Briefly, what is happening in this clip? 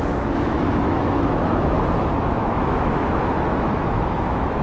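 Wind rushing over the camera microphone and tyre noise from a bicycle riding along a paved street, growing louder as the bike picks up speed.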